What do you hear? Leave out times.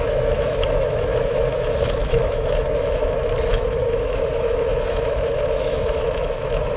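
Riding noise from a Brompton folding bike heard through a GoPro on the bike: a steady rush of wind and tyre rumble, with light rattles and clicks from the bike over the road surface.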